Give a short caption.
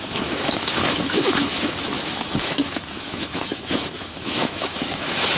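Footsteps and scuffing on gravel with small clicks.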